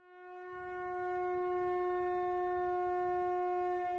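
One long note blown on a horn-like wind instrument, swelling in over the first second and then held steady at one pitch.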